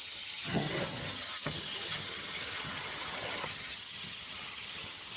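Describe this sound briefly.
Spray foam insulation gun hissing steadily as it sprays foam, with a few brief knocks along the way.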